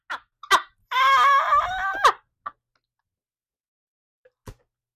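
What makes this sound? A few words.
laughter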